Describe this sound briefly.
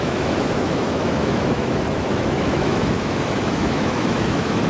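Magog River whitewater rushing through the gorge: a loud, steady wash of churning water.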